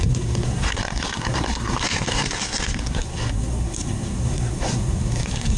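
Close handling noise: a run of crackling, crunching clicks from about half a second in until a little past halfway, over a steady low rumble.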